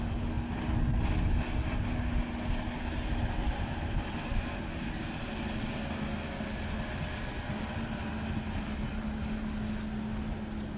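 Boat motor running at a steady pitch, with wind buffeting the microphone.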